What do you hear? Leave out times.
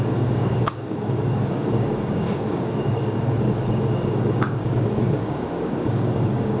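Steady low machine hum of room noise.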